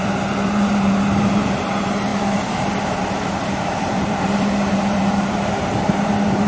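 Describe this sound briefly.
Steady low drone from a container ship's engines and machinery as it passes close by, over a hiss of wind and water.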